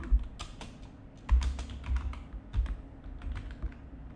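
Typing on a computer keyboard: irregular key clicks with soft thuds, a few strokes louder than the rest.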